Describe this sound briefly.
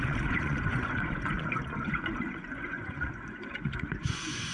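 Scuba diver breathing underwater through a regulator.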